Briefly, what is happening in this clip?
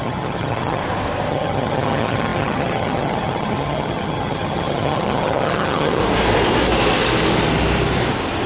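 Road traffic noise: a steady rumble of passing cars.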